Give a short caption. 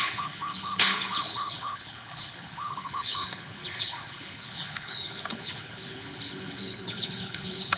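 Small birds chirping outdoors: many short, high calls scattered throughout, over a steady low rumble.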